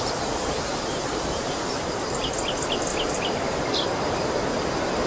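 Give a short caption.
Steady outdoor ambience with a low, rushing noise, and small birds calling now and then in quick trills of short high notes.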